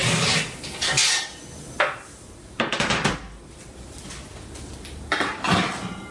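Metal baking tray and wire rack clattering as they are taken out of a cupboard and set down on the cooktop, in several separate knocks and scrapes.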